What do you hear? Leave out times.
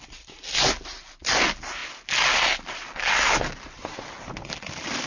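Hook-and-loop (Velcro) strips being peeled apart.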